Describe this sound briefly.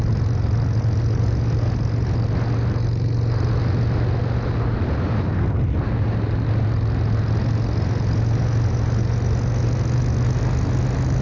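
Harley-Davidson Sportster 883's air-cooled V-twin running under way through straight shotgun exhaust pipes, a steady deep hum.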